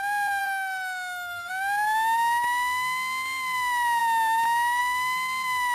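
Emergency vehicle siren winding up steeply in pitch at the start, then holding a slow wail that gently rises and falls.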